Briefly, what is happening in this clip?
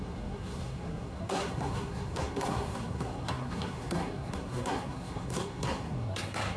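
A knife slitting the packing tape on a cardboard box: a run of sharp, irregular scrapes and knocks on the cardboard, over a steady low hum.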